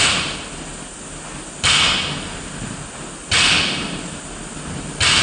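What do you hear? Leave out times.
Loaded barbell with bumper plates set down on a rubber gym floor on each deadlift rep.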